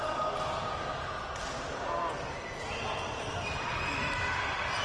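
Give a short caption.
Badminton doubles rally in a large hall: sharp strikes of rackets on the shuttlecock and footfalls on the court floor, over voices in the hall.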